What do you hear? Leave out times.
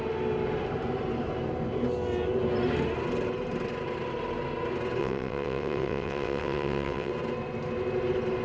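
Skid steer engine and hydraulics running a power rake attachment as it works the dirt, heard from inside the cab: a steady mechanical drone whose pitch dips and rises a little now and then.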